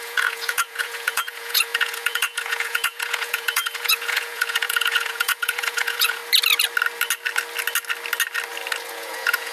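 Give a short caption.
Hammer repeatedly striking a hand impact driver seated on the fuel-pump plate screws, a run of sharp, irregular metallic knocks and clicks with a faint steady hum underneath. The screws are stuck fast with red Loctite.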